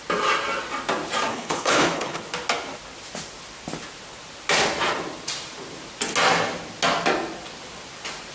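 Metal clanks and knocks as a copper backing strip and a long-reach locking clamp are handled and set against a sheet-steel wheel-arch panel. There is a scatter of sharp knocks and clatter, the loudest about one and a half, four and a half and six seconds in.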